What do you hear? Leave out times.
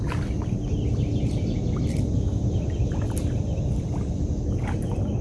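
A hooked catfish thrashing and splashing at the water's surface as it is reeled in to the bank, irregular splashes and clicks over a steady low rumble.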